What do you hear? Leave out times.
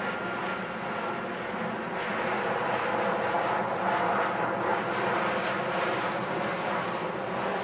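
Boeing 737 jet airliner with CFM56 turbofans on final approach, gear down, passing low overhead: engine noise with steady whining tones.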